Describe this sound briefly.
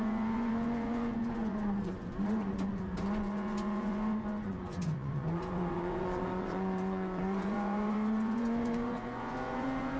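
Citroën Saxo Group N rally car's four-cylinder engine heard from inside the cabin at full stage pace. The revs climb steadily in each gear and fall sharply at the gear changes, several times over.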